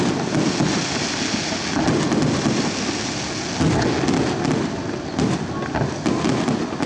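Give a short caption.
Aerial firework shells bursting in quick succession.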